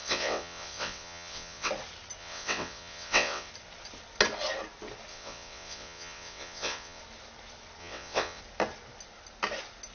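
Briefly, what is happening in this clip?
Metal spatula scraping and knocking against a non-stick kadhai as onions and capsicum in sauce are stirred, with a steady low sizzle underneath.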